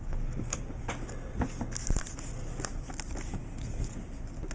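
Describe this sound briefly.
Pokémon trading cards and a clear plastic card sleeve being handled.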